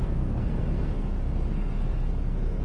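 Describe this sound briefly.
Loud, steady drone of a small jump plane's engine heard from inside the cabin, during the take-off roll.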